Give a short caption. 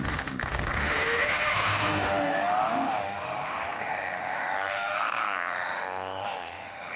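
Drag bike with a ported Suzuki Satria FU engine accelerating hard from a standing start, its pitch climbing and dropping back with each upshift as it fades into the distance. After a sudden cut, a motorcycle engine runs loud and close.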